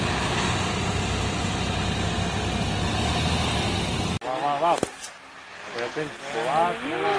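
A car engine running steadily, cut off abruptly a little under four and a half seconds in; then spectators shouting "go, go".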